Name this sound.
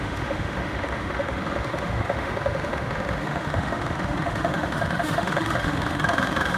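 engine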